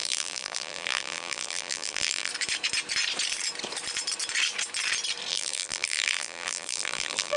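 Thin sheet-metal panel crinkling and clinking as its edge is twisted into tucks with a hand tucking tool to shrink the edge: many light, irregular ticks and crackles with no heavy blows.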